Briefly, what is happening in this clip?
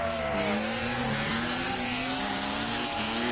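Drift cars sliding in tandem, their engines revving and tyres squealing, with the pitch dipping and climbing again several times. Mixed in is the steady whine of the FPV drone's motors carrying the camera.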